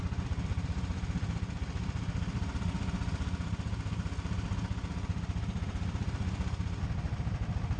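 13 HP go-kart engine idling steadily close to the microphone, a fast even putter with no revving.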